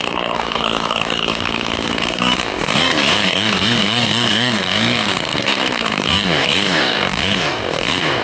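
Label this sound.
model engine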